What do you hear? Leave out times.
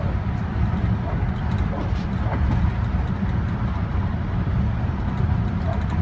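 Steady road and engine rumble of a moving pickup truck, heard from inside its cab.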